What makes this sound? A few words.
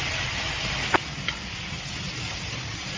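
frying food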